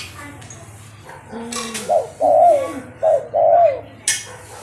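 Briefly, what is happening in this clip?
Spotted dove cooing: a soft low note.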